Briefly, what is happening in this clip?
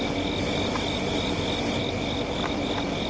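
Insects chirping: one pulses in a fast, even rhythm over another's steady, higher-pitched trill.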